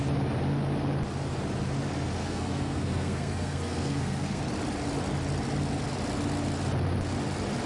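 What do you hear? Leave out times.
A supercharged 2WD pulling truck's engine running at a steady low idle as the truck rolls slowly onto the track, its pitch shifting slightly now and then.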